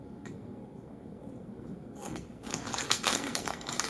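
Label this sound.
snack bag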